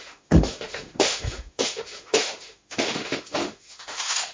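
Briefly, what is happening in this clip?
Crunching and chewing on a crisp deep-fried beef spring roll (lumpia), heard as irregular crackly bites and chews.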